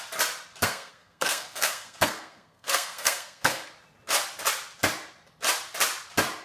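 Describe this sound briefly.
Nerf N-Strike Elite Retaliator, a spring-powered pump-action dart blaster, primed and fired again and again until its 12-dart stick magazine is empty.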